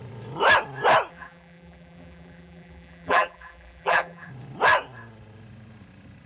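A dog barking: five short barks, a quick pair about a second in, then three more spaced well under a second apart a little past halfway.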